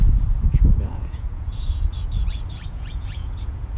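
Small birds chirping in the background: a string of short high chirps and quick falling notes through the middle. A low rumbling noise dominates the first second.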